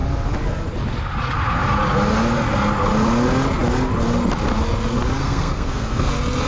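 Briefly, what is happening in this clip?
A 1JZ straight-six swapped into a Nissan 350Z drift car, revving hard, its pitch climbing and falling again and again, with tires squealing and skidding through the drifts.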